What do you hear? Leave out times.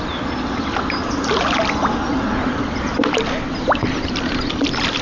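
Hooked carp splashing at the surface close to the bank as it is drawn to the landing net.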